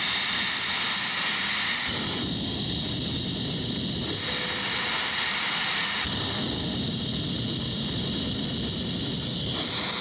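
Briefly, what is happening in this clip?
Jet engine of a jet-powered drag car running in place, a steady high whine over a loud roar.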